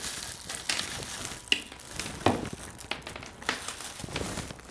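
Plastic candy wrappers crinkling and rustling as hands rummage through a bowl of wrapped candies, in irregular crackles with a few sharper clicks.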